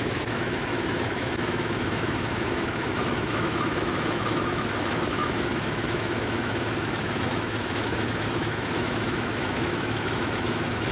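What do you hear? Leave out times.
Motorized sugarcane juice press running steadily, its ridged rollers crushing cane stalks fed in by hand.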